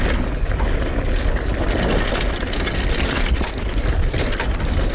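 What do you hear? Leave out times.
Mountain bike descending a rough dirt trail at speed: wind rumbling on the microphone, tyres rolling over dirt and stones, and the bike rattling with frequent knocks over bumps.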